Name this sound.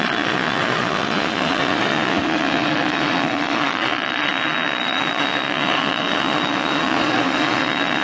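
jet engine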